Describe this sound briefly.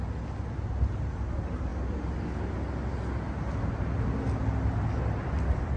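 Steady outdoor traffic noise with a low, uneven rumble of wind on the microphone.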